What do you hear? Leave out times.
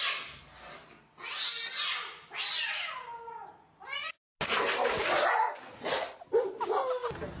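Domestic cat yowling: a series of about five drawn-out, wavering caterwauls, one after another. After a brief break, a stretch of harsh, noisy sound follows.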